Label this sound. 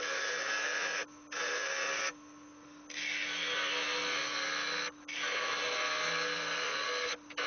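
wood lathe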